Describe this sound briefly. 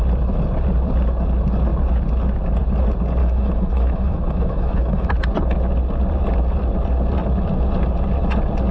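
Cyclocross bike ridden hard over rough ground: a steady, loud low rumble with wind on the microphone, broken by frequent short clicks and rattles.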